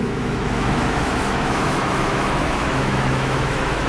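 Steady rushing background noise with a low hum underneath, even in level throughout, with no separate strokes or knocks.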